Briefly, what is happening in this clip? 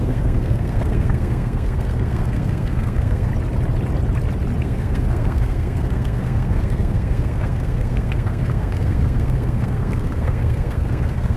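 Steady, unbroken rushing noise like running water, with a heavy low rumble beneath it. This is the masking track of a subliminal audio, which is meant to hide quiet spoken affirmations beneath it.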